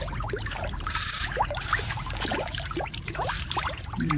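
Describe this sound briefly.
Water trickling and lapping in a concrete fish pond as fish break the surface, with many small pops and ticks and four sharper, brief splashes spread through.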